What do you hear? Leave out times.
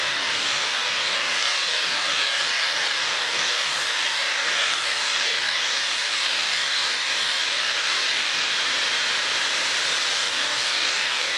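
A departing jet airliner's engines running loudly at close range.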